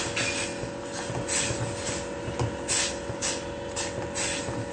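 Pot of chicken soup on the boil, with irregular bursts of hissing and bubbling over a faint steady hum.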